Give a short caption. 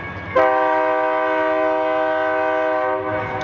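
BNSF diesel locomotive approaching with its engine rumbling.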